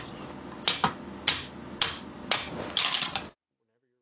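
A series of sharp knocks, about two a second with a quick cluster near the end, as the stuck .50 BMG cartridge case is hammered out of the chamber of a Barrett M82A1's split barrel.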